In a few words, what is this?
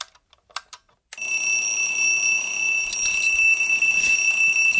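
alarm clock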